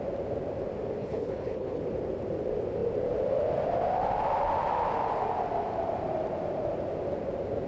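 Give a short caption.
Wind-like whooshing in a film soundtrack.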